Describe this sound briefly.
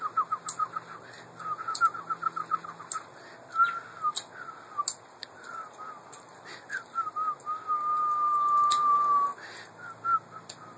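A person whistling in a string of quick warbling trills.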